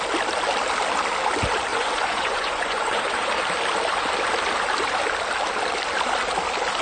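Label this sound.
water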